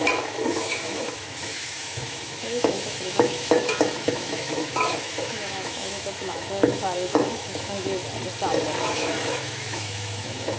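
A spoon stirring and scraping through a metal pot of tomato-and-vegetable masala that is frying and sizzling on a gas stove, with repeated clicks and scrapes of the spoon against the pot over a steady sizzle.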